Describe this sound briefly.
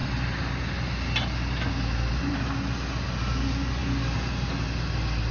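Kobelco SK140 crawler excavator's diesel engine running steadily as it digs and scrapes soil, with occasional short knocks.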